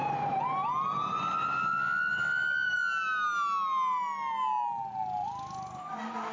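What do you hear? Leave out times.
Fire truck sirens wailing, rising and falling in long sweeps.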